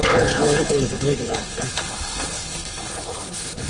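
Food frying in hot oil in a large cooking pot for Uzbek pulao: a steady sizzle with a few sharp clicks. Voices are heard briefly near the start.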